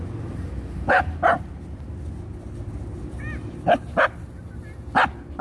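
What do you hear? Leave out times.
Dogs barking.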